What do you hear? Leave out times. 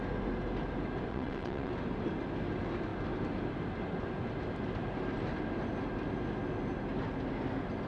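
Passenger train coaches rolling slowly past the platform as the train pulls in, a steady rumble of wheels on rails.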